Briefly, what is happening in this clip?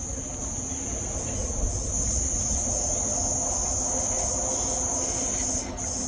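Insects chirring steadily at a high pitch.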